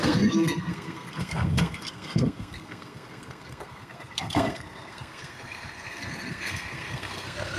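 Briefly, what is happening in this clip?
A small engine running with a steady low putter.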